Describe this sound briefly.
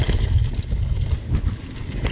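Wind buffeting the microphone of a fast-moving cross-country mountain bike, with its tyres rolling through dry fallen leaves and short clicks and knocks from the bike jolting over the trail.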